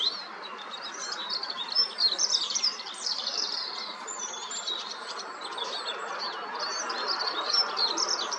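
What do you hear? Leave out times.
Small songbird singing: rapid, high-pitched warbling and twittering phrases in long bursts.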